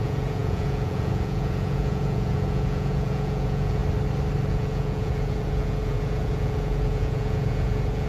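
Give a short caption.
7.3 IDI V8 diesel of a 1988 International S1654 wrecker pulling steadily at highway cruise, with a towed pickup on the back, heard from inside the cab. It gives a constant low drone with a steady higher whine over it, along with road noise.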